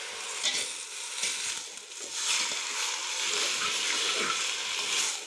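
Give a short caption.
Raw country-chicken pieces sizzling as they go into hot oil in a stainless steel pot, with a steel slotted spoon scraping and clinking against the pot as they are stirred.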